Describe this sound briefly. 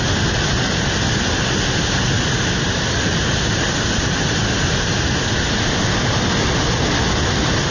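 Whitewater rapids of the Potomac River at Great Falls, a steady, unbroken rushing of water churning over the rocks.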